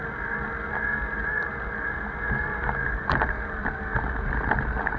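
Bicycle ride heard through a bike-mounted action camera: steady wind and road noise, with sharp knocks and rattles as the bike goes over bumps, the loudest about three and a half seconds in and several smaller ones after.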